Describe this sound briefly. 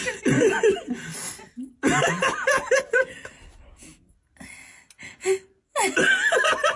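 A person laughing hard in three loud fits of rapid, pulsing laughter, with quieter stretches between.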